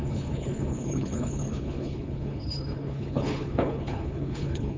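Wooden chopsticks knocking twice against a porcelain bowl a little past the halfway point, over a steady low room hum with faint high squeals.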